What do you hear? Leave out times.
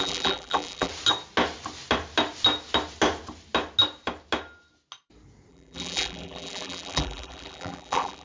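Brass mortar and pestle pounding garlic cloves.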